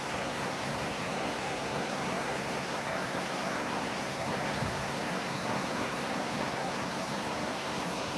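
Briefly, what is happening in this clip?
Steady rush of a waterfall and of water pouring over the boulders of the stream below it, an even roar with no breaks.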